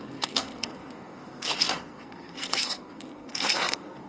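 Ferrocerium fire steel scraped hard along the spine of a TOPS Brothers of Bushcraft Fieldcraft knife, a series of short scraping strikes about a second apart.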